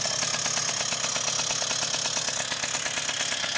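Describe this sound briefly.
Tomos A3 moped's two-stroke engine, fitted with a 65 cc Airsal cylinder kit and a Master sport exhaust, running steadily at idle on its stand, loud.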